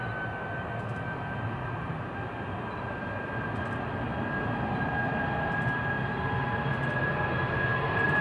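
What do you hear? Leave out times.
Boeing 757-200's twin jet engines at takeoff power as the airliner rolls down the runway and lifts off past the camera.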